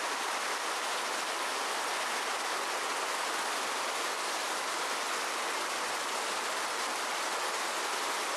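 A small, fast river rushing over rocks through a white-water riffle, a steady, even rush of water.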